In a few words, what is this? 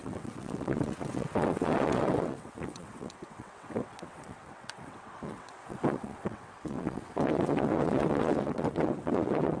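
wind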